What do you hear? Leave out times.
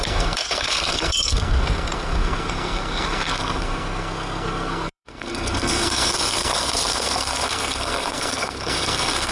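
White plastic hoverboard being smashed on asphalt.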